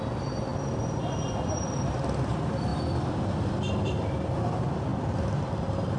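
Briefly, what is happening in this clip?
Busy city street traffic: motorcycle taxi engines and other vehicles running steadily at a crowded junction, mixed with indistinct voices of people close by.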